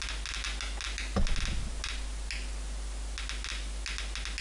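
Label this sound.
Geiger counter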